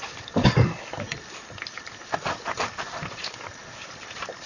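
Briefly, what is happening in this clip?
Breaded pieces frying in shallow hot oil in a frying pan: a steady crackling sizzle.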